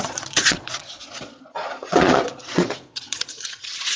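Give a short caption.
Hands unpacking trading cards: plastic card boxes clicking and knocking, with packaging crinkling and a foil card pack being torn open.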